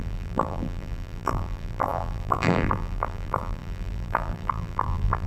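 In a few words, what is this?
clicking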